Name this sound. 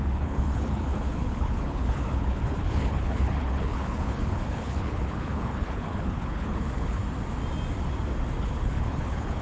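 road traffic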